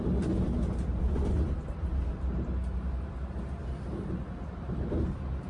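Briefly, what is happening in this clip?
Volvo 9600 sleeper coach driving along.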